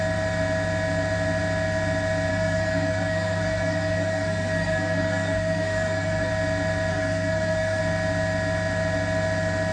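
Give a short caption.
A steady hum made of several fixed tones, low and mid-pitched, that never changes in pitch or level.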